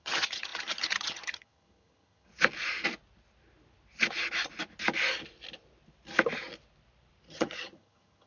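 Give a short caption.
A thin plastic bag crinkling and rustling as it is handled, in irregular bursts, mixed with short knocks of a chef's knife cutting through vegetables onto a wooden cutting board.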